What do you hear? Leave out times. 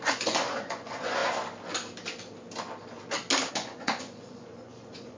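Tech Deck fingerboard clacking against a plastic table top as it is popped and flicked by finger, in irregular sharp clicks with some scraping.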